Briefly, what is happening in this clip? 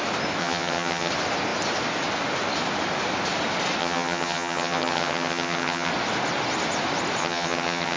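Mountain river rushing over rocks, a steady unbroken rush of white water.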